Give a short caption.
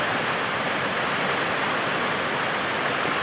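Floodwater pouring over the spillway of an overflowing reservoir and churning down in a turbulent cascade, a steady, even rush of water.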